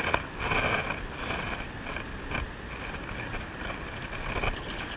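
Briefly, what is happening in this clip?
Kayak paddle dipping into river water.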